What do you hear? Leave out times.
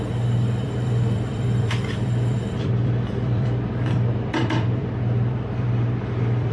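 Metal spatula knocking and clicking against the steel cold plate of a rolled-ice-cream griddle as the frozen sheet is cut into strips.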